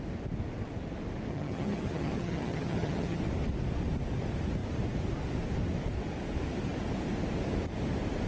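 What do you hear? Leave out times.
Steady rushing of river water pouring over waterfalls and rapids, with wind buffeting the microphone.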